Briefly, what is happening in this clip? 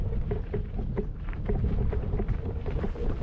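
Gravel bike on 43 mm Panaracer GravelKing tyres rolling over a rough gravel track. Stones crunch and tick under the tyres and the bike rattles over a steady low rumble, in a dense, irregular patter of small clicks and knocks.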